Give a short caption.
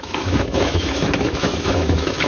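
Hands rummaging through loose die-cut cardboard packing pieces in a cardboard shipping box: continuous rustling and scraping with many small irregular clicks.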